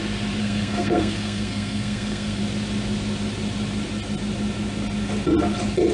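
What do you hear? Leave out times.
Lemon-lime soda poured from a plastic 2-liter bottle into a glass punch bowl over frozen fruit: a steady fizzing splash.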